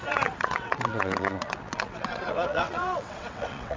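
Several voices shouting and calling out across an open-air football pitch, loudest in the first three seconds, over a low rumbling background.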